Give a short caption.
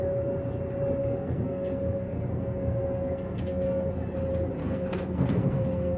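Cabin noise of a MAZ-105 articulated city bus under way.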